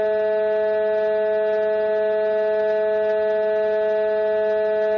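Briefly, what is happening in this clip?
Fire-dispatch alert tones over a scanner radio.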